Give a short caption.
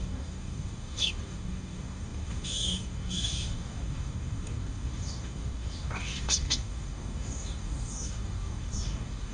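European starlings calling: scattered short chirps and falling whistles, with a few harsh, raspy runs of quickly repeated notes.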